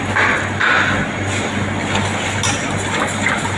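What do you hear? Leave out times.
Wire whisk stirring thick chocolate ganache in a stainless steel pot.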